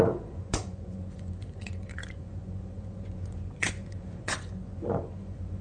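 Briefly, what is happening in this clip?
Hen's eggs cracked one at a time into a glass bowl: a few faint, sharp cracks of eggshell and softer wet sounds as the contents drop in.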